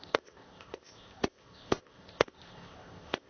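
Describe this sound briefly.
Meat cleaver chopping into a large fish on a wooden cutting board.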